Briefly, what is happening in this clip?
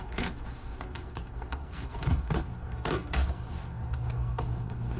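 A cardboard shipping box being handled, cut and pulled open by hand: a string of clicks, scrapes and rustles of cardboard.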